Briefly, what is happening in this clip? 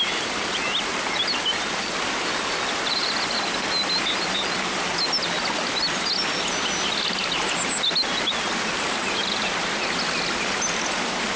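Nature ambience.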